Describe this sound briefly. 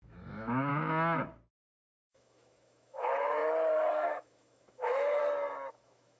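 Cattle mooing.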